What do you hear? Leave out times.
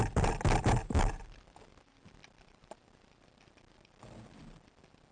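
A spearfisher's underwater richiamo, the attracting call used to draw in mullet: one short pulse.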